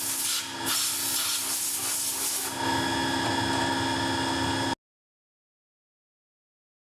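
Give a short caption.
A CNC milling machine's spindle runs with a steady multi-toned whine as a small end mill cuts a solid steel part.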